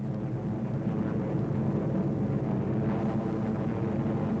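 Lockheed P-38 Lightning's twin piston engines droning steadily in flight.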